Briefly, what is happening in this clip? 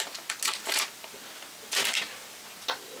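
Plastic M&M's candy packet crinkling as it is slowly torn open, in a series of short crackles.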